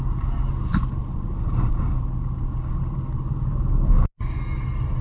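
Fishing boat's engine running steadily, a constant low rumble. There is a faint click about a second in and a brief drop-out of all sound about four seconds in.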